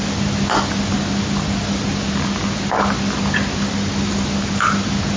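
Four short sharp clicks from fingers picking sticky tape off a toy's cardboard box, over a faint steady low hum.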